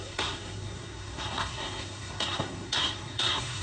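A metal spatula stirs and scrapes through curry paste sizzling in oil in a steel wok, with a few sharp clacks of the spatula against the wok, most in the second half. The paste is frying down until the oil separates.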